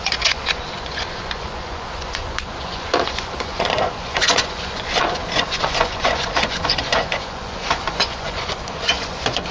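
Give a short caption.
Irregular clicks, taps and rustles of gloved hands and a screwdriver working wires and terminals inside an air-conditioner's control panel while line-voltage wires are connected.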